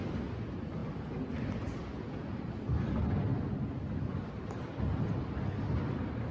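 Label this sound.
footsteps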